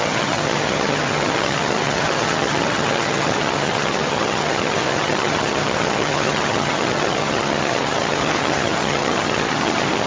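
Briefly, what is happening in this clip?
Steady rush of water in a narrow rock gorge: the Partnach river, swollen and churning after a rainstorm, with waterfalls and spray pouring down the gorge walls.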